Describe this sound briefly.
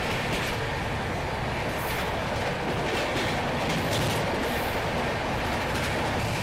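Express passenger train running along the line, heard from the coach's open doorway: a steady loud rush of wheel, rail and wind noise, with irregular clicks and clatter as the wheels pass over track joints and points.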